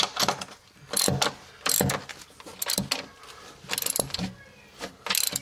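Socket ratchet wrench clicking in repeated strokes, roughly two a second, as it tightens a nut and washer down on a wedge anchor in a concrete floor.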